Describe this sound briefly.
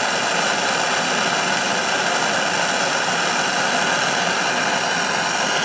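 Gas torch flame burning steadily with a constant hiss as it heats a silver nugget toward melting.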